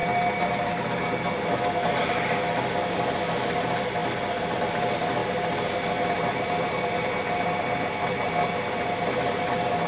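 Glen metal lathe running with a steady whine while a hand-held abrasive strip is rubbed against the small spinning shaft. The rubbing noise sets in about one and a half seconds in, breaks off briefly about four and a half seconds in, and stops shortly before the end.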